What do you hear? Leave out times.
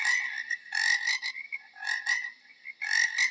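Frogs croaking.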